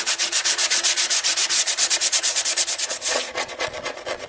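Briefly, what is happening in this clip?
Hand sanding of old weathered wood with a sanding sponge, in quick, rhythmic back-and-forth strokes.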